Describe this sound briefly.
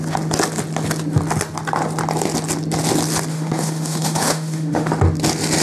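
Clear plastic shrink wrap being torn off a cardboard trading-card box and crumpled in the hands: a dense, irregular run of crinkles and crackles.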